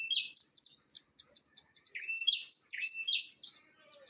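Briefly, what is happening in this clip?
Juvenile velvet-fronted nuthatch calling busily.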